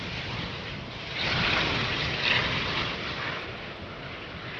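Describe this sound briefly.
Jet airliner engine noise.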